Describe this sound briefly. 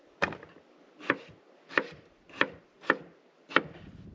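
Chef's knife dicing potatoes on a wooden cutting board.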